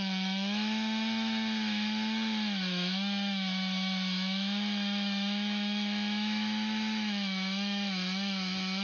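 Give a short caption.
Big Stihl two-stroke chainsaw at full throttle cutting through a large oak trunk.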